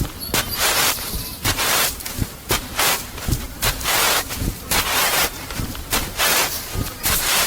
walking in beach sand
Walking on beach sand with variations of footsteps. Closed microphone technique used to capture sounds and focus on the steps and texture of sounds
walking, footsteps, steps, beach, OWI, sand